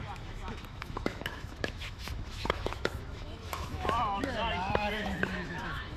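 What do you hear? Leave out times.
Pickleball rally: irregular sharp pops of paddles hitting the plastic ball, with ball bounces on the hard court.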